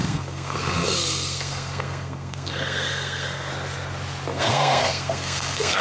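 A man breathing out heavily in a few loud, breathy exhales, the strongest about five and six seconds in, over a steady low hum.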